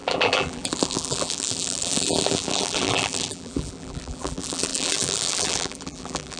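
Clear plastic shrink wrap being pulled and peeled off a cardboard box, crinkling and tearing in irregular bursts.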